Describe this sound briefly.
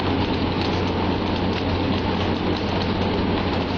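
Steady rush of sea water spraying and splashing along the side of a pole-and-line tuna fishing boat, over a constant low hum from the vessel's engine.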